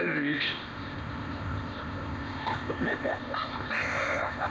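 Short vocal cries: a loud one right at the start whose pitch falls steeply, and a harsher call about four seconds in, with scattered faint sounds between.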